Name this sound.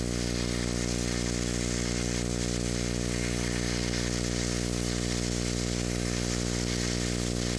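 hum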